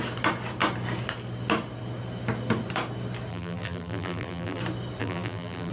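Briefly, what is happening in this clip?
Metal spatulas tapping, chopping and scraping on the steel freezing plate of a rolled-ice-cream station, mixing and spreading the grape soda ice cream.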